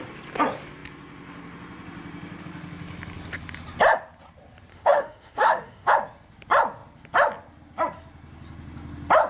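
A dog barking: one bark about half a second in, then a run of eight barks from about four seconds in, roughly two a second, with a short pause before the last.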